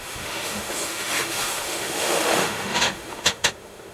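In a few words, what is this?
prairie dog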